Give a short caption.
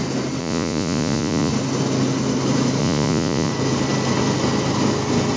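New Holland CX820 combine harvester running steadily while harvesting grain: a constant diesel engine hum under the even whirring of its cutting and threshing machinery.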